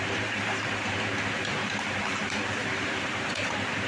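Scattered light clicks and taps of small metal chainsaw parts and a hand tool being handled while the chain-oil pump is taken apart, the sharpest click about three and a half seconds in, over a steady background hum.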